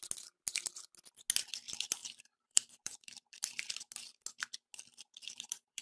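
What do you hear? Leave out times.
A small glass jar with a metal lid being handled on a counter: a short squeak, a sharp knock.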